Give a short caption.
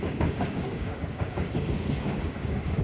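Freight train of covered hopper wagons rolling past close by.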